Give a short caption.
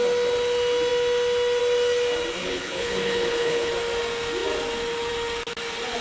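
Spindle of a homemade CNC mill running with a steady whine while its small bit engraves lettering into a board, with the hiss of the cutting underneath.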